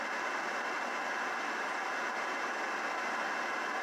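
Steady, even hiss of background noise inside a car cabin, with no engine note or other distinct sound.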